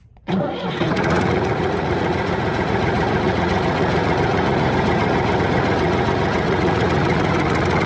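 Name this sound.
diesel engine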